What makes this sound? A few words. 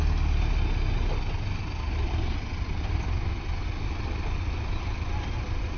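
tractor engine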